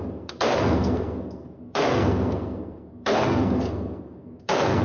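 Four 9mm pistol shots from a Glock 43X, fired at a steady slow pace about one and a third seconds apart. Each shot rings out and dies away in the reverberation of an indoor shooting range.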